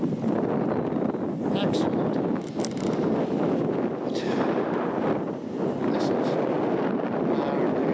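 Gusty wind buffeting the microphone, a loud rumbling rush that swells and dips throughout.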